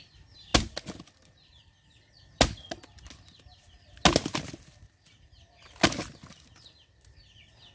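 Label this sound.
fruit cluster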